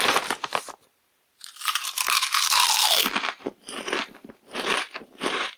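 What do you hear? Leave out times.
Crunchy potato chips being eaten, in two rounds.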